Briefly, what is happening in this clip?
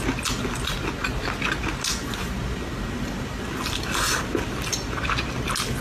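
Close-up eating sounds of braised pork ribs: biting and chewing the meat off the bone, heard as many sharp, irregular mouth clicks.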